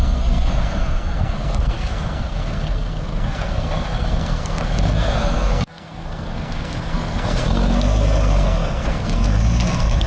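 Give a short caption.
Mahindra Thar 4x4's engine running under load as it crawls over sandy off-road mounds.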